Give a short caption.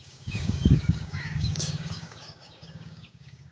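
A puppy's high-pitched squeaks and whines while play-wrestling with a larger dog.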